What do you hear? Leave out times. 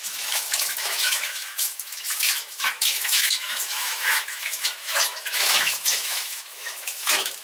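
Wet mud being smoothed and worked by hand: irregular scrapes, rubs and soft wet slaps as mud plaster is spread over earth walls and ground.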